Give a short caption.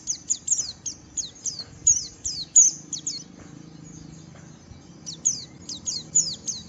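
White-eye (pleci) singing its rapid, harsh chattering twitter (ngeriwik).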